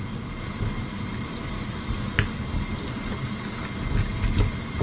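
Wet squelching and light knocks of a knife working through the joints of a large softshell turtle's carcass, with a brief metallic ring about two and a half seconds in and a small flurry of knocks near the end, over a steady background hum.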